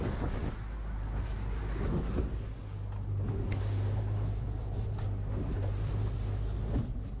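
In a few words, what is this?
boat motor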